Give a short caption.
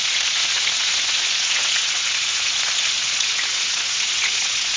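Chuck roast searing in butter and olive oil in a cast-iron skillet.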